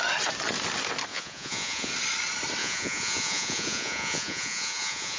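Hand ice auger cutting a hole through lake ice: a steady grinding scrape from about two seconds in. Before it come scattered knocks and clicks.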